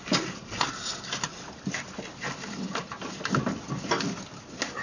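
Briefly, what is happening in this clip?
Spark plug wires being worked out of their plastic retaining looms by hand.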